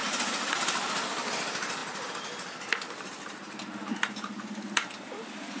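Steady machine noise in the workshop, with a low pulsing hum coming in past the middle. Two sharp metal clicks, about two and a half and four and a half seconds in, come as the Super Splendor engine's clutch assembly is seated on its shaft.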